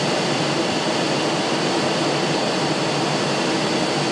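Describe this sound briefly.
Steady jet engine and airflow noise heard inside a jet's cockpit in flight.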